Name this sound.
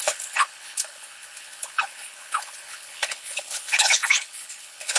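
computer case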